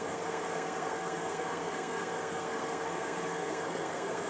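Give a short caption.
Lucas horizontal boring mill's headstock traversing down its column under power, a steady machine whine of several held tones over a hum.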